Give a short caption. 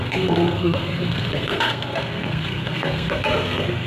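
Chicken pieces with yogurt and biryani-masala paste sizzling in hot fat in a cooking pot while being stirred, with irregular sharp clicks and knocks of the stirring utensil against the pot.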